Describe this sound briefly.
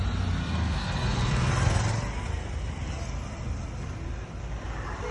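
Road traffic noise heard from a moving car.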